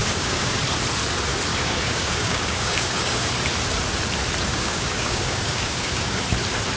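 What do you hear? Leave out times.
Steady rain falling.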